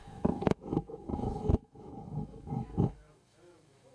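A person laughing and making playful vocal noises, with two sharp knocks about a second apart, over a steady high hum. Everything drops away about three seconds in, leaving faint room noise.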